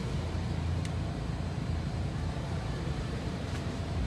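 A steady low mechanical rumble, with a short click about a second in.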